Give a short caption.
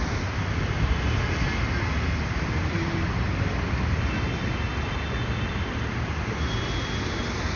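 Steady city traffic noise: a low, even rumble with no single event standing out.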